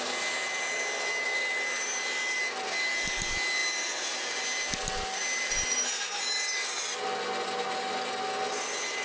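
Bandsaw running and cutting walnut: a steady motor whir with a thin whine and the blade rasping through the wood, broken by a few brief knocks in the middle.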